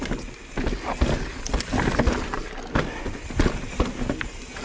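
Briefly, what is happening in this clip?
Mountain bike riding down a rocky technical trail: tyres rolling over rock with a constant, uneven run of knocks and rattles from the bike.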